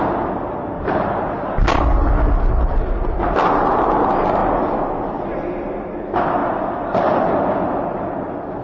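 A padel rally: the ball popping off paddles and bouncing, about six sharp hits, each echoing around a large hall. The loudest hit, about two seconds in, carries a deep thud.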